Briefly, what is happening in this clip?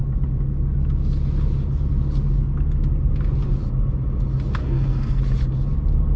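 Steady low rumble inside the cabin of a BMW X5 xDrive50i driving slowly, from its twin-turbo V8 and the tyres, with a few faint clicks.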